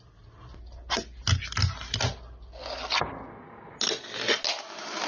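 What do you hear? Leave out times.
Fingerboard tricks: sharp clicks of the miniature skateboard's tail popping and its wheels landing, with the rasp of its small wheels rolling along the surface between the clicks.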